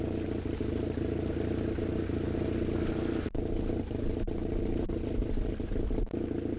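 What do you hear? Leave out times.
Gold mining pump's small engine running, with water gushing from its outlet as it empties the swamped boat, over the idling outboard; a few knocks on the boat's hull come as someone climbs aboard.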